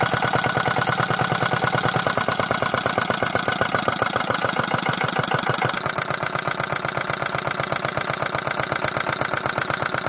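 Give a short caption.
Old Yanmar single-cylinder horizontal diesel stationary engine being started: a quick run of clicks.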